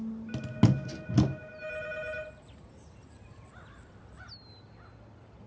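A landline telephone rings once, a short trilling ring about one and a half seconds in, after two sharp knocks. Faint bird chirps follow.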